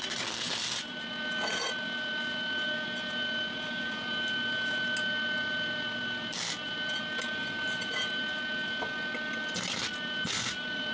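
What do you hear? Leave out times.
Wire-feed welder welding a steel wheel rim: the arc crackles and buzzes in short bursts, a dozen or so, over a steady whine from the welding machine.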